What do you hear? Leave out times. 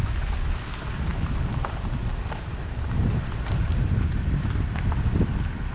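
Wind buffeting the microphone in uneven low gusts that swell and fade, with scattered light clicks.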